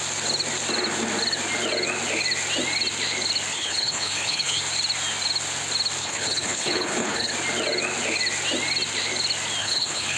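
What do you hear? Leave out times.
Looped nature ambience: steady insect chirping with a regular pulsing high note and short chirps over it.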